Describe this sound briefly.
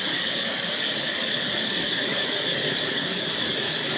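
Steady high-pitched drone of forest insects, unbroken and even in level, over a faint rustle of leaf litter.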